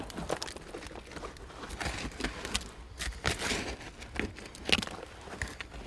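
Gloved hand raking and scooping through loose, gritty dark soil, making an irregular run of short scrapes and crunches, several a second.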